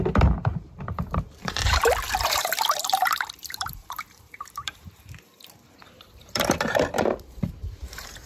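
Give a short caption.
Water splashing and sloshing as a hand moves through a shallow tub of water, in irregular bursts with short lulls between.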